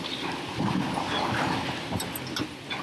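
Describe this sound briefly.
A congregation sitting down in wooden pews.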